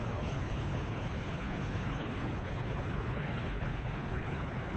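Steady traffic noise heard while riding a motorbike through busy city motorbike traffic: engines and tyres running together with a low wind rumble on the microphone.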